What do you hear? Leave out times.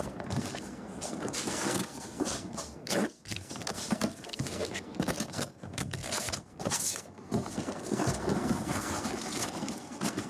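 2012 Topps Tribute hobby boxes being pulled out of their cardboard shipping case and stacked on a table: cardboard scraping and rustling, broken by many sharp knocks as boxes are set down.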